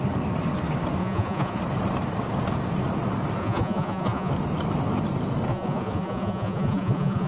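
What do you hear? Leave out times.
Ride-on miniature garden railway train running along its track, a steady rumble of wheels and locomotive heard from a trailing passenger car.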